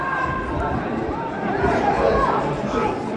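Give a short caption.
Several voices calling out and chattering.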